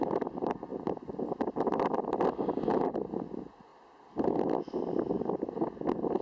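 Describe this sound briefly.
Wind buffeting the camera microphone: a loud, gusting rumble that rises and falls unevenly.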